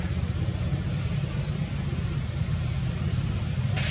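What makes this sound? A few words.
ambience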